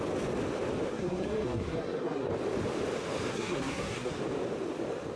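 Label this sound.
wind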